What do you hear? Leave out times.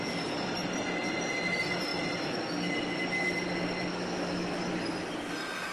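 MBTA Blue Line electric subway train rolling along the station platform: a steady rumble and motor hum under thin, high-pitched wheel squeal that comes and goes.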